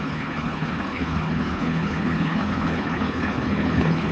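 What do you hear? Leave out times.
A Class 165 Turbo diesel multiple unit approaching, its engine drone growing steadily louder.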